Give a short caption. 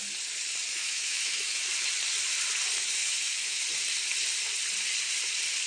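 Food sizzling in hot fat in a frying pan on the stove.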